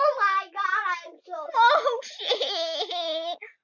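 A young girl's high-pitched voice making wordless play calls and squeals, rising and falling in pitch.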